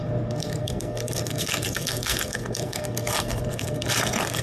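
Foil wrapper of a 2020 Panini Playbook football card pack being torn open and crinkled by hand. It makes a run of sharp crackles that bunch up about two seconds in and again near the end as the cards are drawn out.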